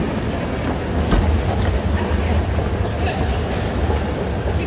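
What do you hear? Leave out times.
Kone TravelMaster 110 escalator running under load, a steady low rumble and hum of the moving steps and drive, with a few light clicks.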